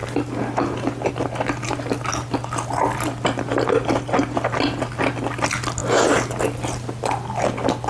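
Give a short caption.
Close-miked eating sounds from a clip-on microphone.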